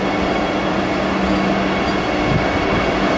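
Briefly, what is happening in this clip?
Vande Bharat Express electric trainset passing close by: a steady rumble of wheels on rail with a steady electric hum.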